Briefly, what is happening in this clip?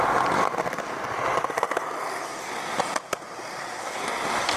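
Skateboard wheels rolling on concrete, a rough rolling noise that swells and fades as the rider pushes and slows, broken by many sharp clacks of the board.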